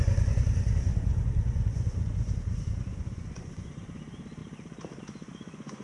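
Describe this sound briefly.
An adventure motorcycle's engine runs loud as the bike rides close past on a dirt track.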